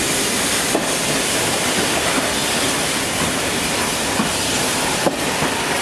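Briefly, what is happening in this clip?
A train running along the track.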